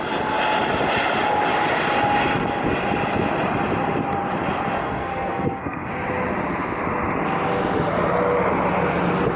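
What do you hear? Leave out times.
Jet engines of an Airbus A320neo at climb power just after takeoff. A broad rushing sound carries a steady whine that slowly drops in pitch as the jet flies away.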